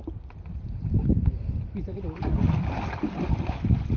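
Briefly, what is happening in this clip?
Water sloshing and splashing around a person wading in a river as he gathers and lifts a mesh trap net, with gusty wind rumbling on the microphone.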